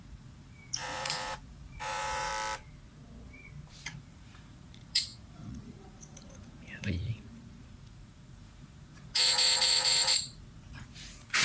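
Home-built push-pull inverter's transformer buzzing in three short bursts, the last about a second long, as it is powered for a test. Sharp clicks come between the bursts as the wires are connected.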